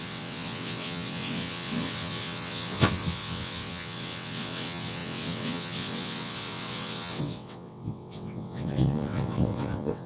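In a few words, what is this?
water tap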